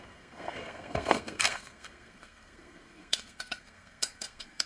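An empty ribbed steel tin can being picked up and handled, with soft metallic knocks and scrapes about a second in, then a few short sharp clicks near the end.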